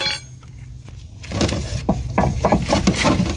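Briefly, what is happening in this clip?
Metal-on-metal work on an old transaxle axle seal with a flat steel pry bar.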